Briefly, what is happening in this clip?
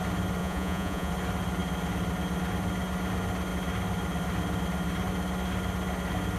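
Vestel CMI 9710 front-loading washing machine spinning at its full 800 rpm: a steady motor hum with a fast, even low throb from the turning drum.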